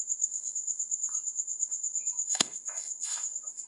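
A cricket chirping in the background, a high steady trill that pulses about eight times a second. A single sharp click comes about two and a half seconds in.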